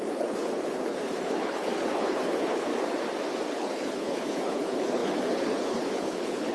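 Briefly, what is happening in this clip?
Ocean surf breaking on a sandy beach: a continuous rush of water that swells and eases as successive waves break and wash up the shore.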